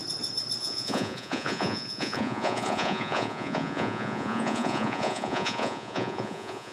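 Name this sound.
trolley wheels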